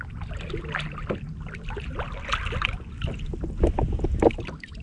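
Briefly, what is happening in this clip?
A kahawai being landed by hand on a kayak: irregular knocks, splashes and rustles of the fish, water and gear against the hull, over a low steady rumble of wind and water.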